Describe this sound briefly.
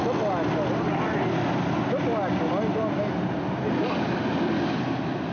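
A field of USRA Stock Cars racing on a dirt oval, their engines a loud, continuous mass of sound. Individual engines rise and fall in pitch as the cars lift and accelerate through the turns.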